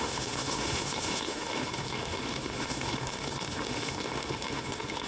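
Chicken pieces cooking in oil and their own juices in a pot, a steady bubbling with fine crackling.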